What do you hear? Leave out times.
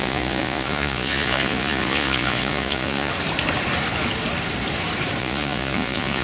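Steady rushing of wind and water around canoes being paddled, with a few faint clicks.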